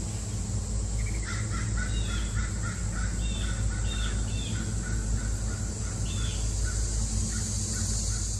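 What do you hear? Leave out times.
Crows cawing in runs of short repeated calls.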